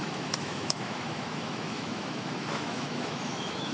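Steady outdoor background noise with two brief sharp clicks, about half a second and just under a second in.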